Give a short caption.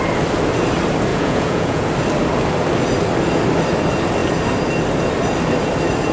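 Steady rushing noise at a constant level, with no clear single source.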